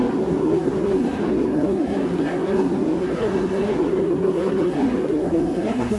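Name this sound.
train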